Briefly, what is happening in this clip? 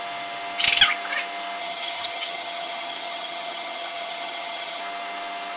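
Hands kneading a sticky lump of silicone sealant worked with starch, giving three short squeaky bursts.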